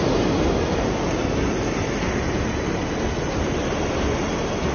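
Heavy surf breaking against rocks, a loud, steady rush of water with a deep rumble.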